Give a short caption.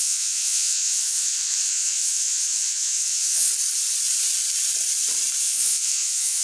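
Chopped vegetables sizzling steadily as they fry in hot ghee in a pan, softening, with a spatula stirring and scraping through them now and then.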